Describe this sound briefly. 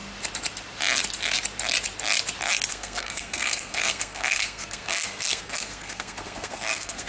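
Haircut scissors snipping close to the microphone in irregular runs of crisp snips.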